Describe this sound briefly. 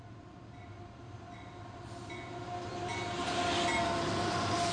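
Freight train led by two diesel locomotives, a GE AC4400CW and an EMD SD70MAC, approaching and passing close by.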